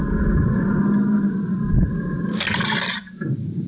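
Electric-converted David Brown 880 tractor driving along a farm track: a steady whine and rumble from its electric drive and gears, with a knock about two seconds in and a brief metallic clatter near three seconds, after which the sound drops away.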